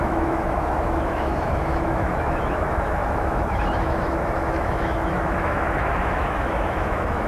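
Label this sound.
jet engine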